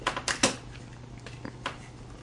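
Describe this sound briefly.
Plastic parts of a Transformers Deluxe Class Cybertron Mode Ratchet action figure being handled and folded during transformation, giving irregular small clicks and snaps as joints turn and pieces peg into place.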